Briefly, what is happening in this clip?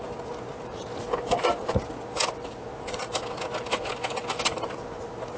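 Scattered clicks, taps and metallic clinks of screws, nuts and a hand tool being handled while two pieces of a planer's dust chute are screwed together, with a few louder knocks.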